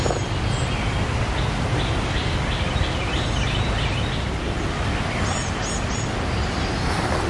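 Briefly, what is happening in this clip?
Outdoor meadow ambience: a steady low rumble.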